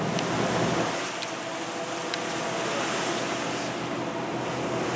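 Tour boat underway: a steady engine hum under a haze of wind and water noise.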